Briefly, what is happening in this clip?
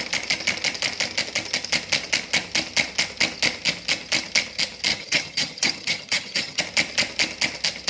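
Homemade solenoid engine running.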